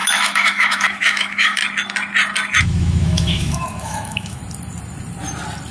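A fork beating egg in a small glass bowl: quick, repeated clinking and scraping of metal against glass, several strokes a second, stopping near the middle. A brief low rumble follows, then only faint handling noise.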